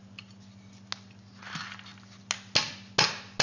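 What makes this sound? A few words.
hammer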